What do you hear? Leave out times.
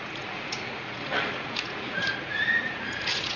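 Wet cheese curd squeezed and kneaded by hand in a pot of hot water, with a few short splashes and squelches.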